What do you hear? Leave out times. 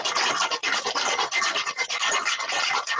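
Ice cubes rattling inside a Boston shaker being shaken hard and continuously, the cocktail being chilled and mixed.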